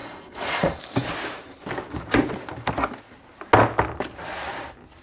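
A cardboard boot box being opened on a wooden workbench: the lid and flaps scrape and tissue paper rustles in short bursts. One sharp knock, the loudest sound, comes about two-thirds of the way through.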